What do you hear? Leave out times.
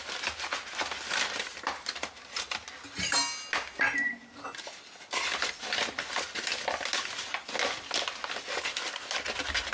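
Zip-top plastic bag of flour rustling and crinkling as it is handled.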